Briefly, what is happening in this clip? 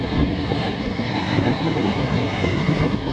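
Road traffic going by: a diesel semi-truck pulling a shipping container and several cars pass in a steady rumble of engines and tyres, with wind buffeting the microphone.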